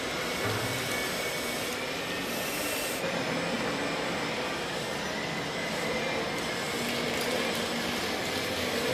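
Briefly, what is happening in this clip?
Radio-controlled model road roller rolling over loose grit, a steady rasping crunch with small clicks.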